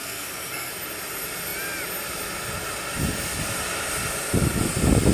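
Ambulance helicopter's turbine running on the ground before take-off: a steady high whine and hiss. From about three seconds in, heavy low gusty rumbles come and go, growing louder near the end.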